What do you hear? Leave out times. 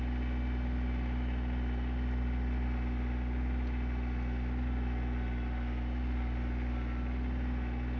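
Kubota compact tractor's diesel engine running at a steady speed as the tractor drives along, heard close up from the operator's seat.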